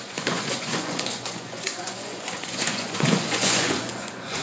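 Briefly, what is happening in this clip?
Clear plastic packaging crinkling and rustling as hands work it open.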